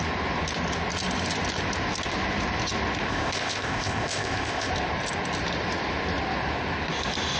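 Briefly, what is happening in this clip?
Saw chain links clicking and clinking in many small, irregular ticks as the chain and guide bar are handled and fitted onto the saw's drive sprocket, over a steady rumble of wind on the microphone.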